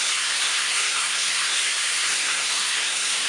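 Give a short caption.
Shower running: a steady, unchanging spray of water.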